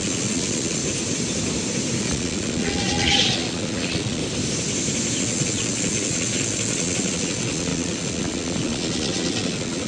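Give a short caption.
Outdoor ambience.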